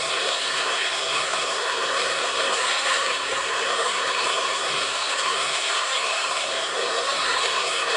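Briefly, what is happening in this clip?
Narrow-gauge steam locomotive standing with steam hissing loudly and steadily.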